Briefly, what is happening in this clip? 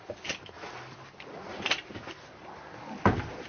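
Handling noise from an RV's over-cab bunk: a foam mattress cushion being flipped down and shifted, and the bunk's mesh safety net with its straps being pulled out, giving rustling and several soft knocks.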